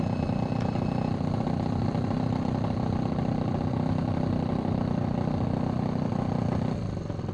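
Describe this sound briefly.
RC scale model warbird's engine running steadily at low throttle on the ground while it taxis, with a thin steady high whine over the low running sound.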